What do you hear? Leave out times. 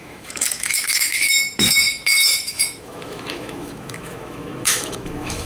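Small metal bell on a bird's rope perch clinking and ringing as it is handled and cut off with diagonal cutters.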